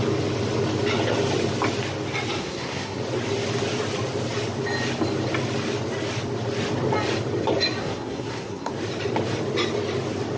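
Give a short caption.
Stir-frying in a steel wok over a commercial gas wok burner: the burner's steady rushing noise and the food sizzling, with the metal ladle scraping and clanking against the wok at irregular moments throughout.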